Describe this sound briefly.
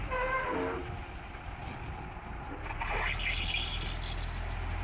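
Caterpillar 416B backhoe loader's diesel engine running steadily under load while its front bucket pushes and spills railway ballast stone.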